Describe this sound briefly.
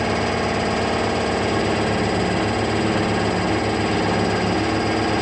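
V63 electric locomotive standing powered up, its transformer switched on and its auxiliary machinery, including the air compressor, running in a loud, steady mechanical hum.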